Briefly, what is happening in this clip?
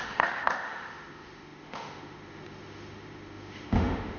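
Sharp knocks and a few heavy thuds from a nangun routine, the wooden staff striking and the feet stamping on the competition carpet.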